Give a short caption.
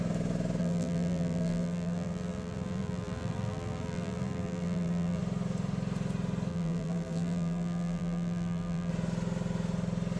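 Diggit EM15 mini excavator's engine running steadily.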